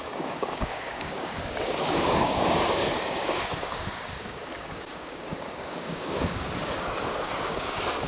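Small waves washing in and splashing over shoreline rocks in slow surges, with wind rumbling on the microphone.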